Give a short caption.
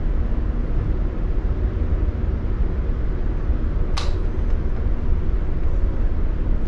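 Plier-style dog nail clippers snipping the tips off a Shih Tzu's nails.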